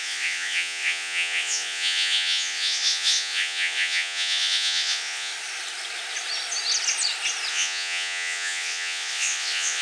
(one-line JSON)
{"title": "Tanushimarumachi Yahata, Kurume, Fukuoka, Japan - Reed Warblers on the Flood Plains of Chikugo Gawa", "date": "2020-05-20 13:14:00", "description": "Migratory Reed Warblers from South East Asia or Northern India.", "latitude": "33.36", "longitude": "130.66", "altitude": "9", "timezone": "Asia/Tokyo"}